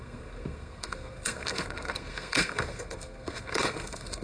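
Fingers tapping and prising open the perforated cardboard door of a chocolate advent calendar: a few sharp clicks with lighter ticks between, the loudest about two and a half seconds in.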